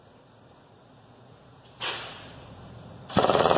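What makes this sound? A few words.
hydraulic press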